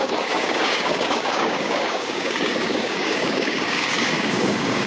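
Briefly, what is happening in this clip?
Eurocopter EC130 helicopter running, its turbine and rotor noise steady as it lifts off and climbs away.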